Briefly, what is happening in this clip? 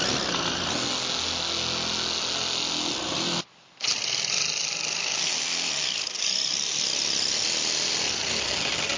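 A cordless DeWalt impact driver fitted with a metal shear attachment runs in long stretches as it cuts corrugated steel roofing tin, stopping briefly a few times.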